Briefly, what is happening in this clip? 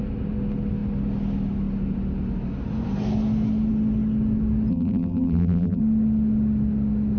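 Engine and road noise of a moving car heard from inside its cabin: a steady engine hum whose pitch steps up and down several times as the car speeds up and eases off.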